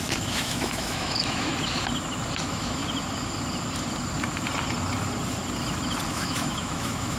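A steady high-pitched insect drone over background noise, with a few sharp clicks in the first three seconds.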